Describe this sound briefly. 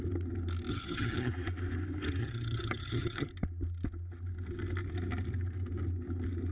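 BMX bike ridden over wet pavement, picked up by a camera mounted on its frame: a steady low rumble of tyres and frame, with a hiss of tyre spray that swells several times.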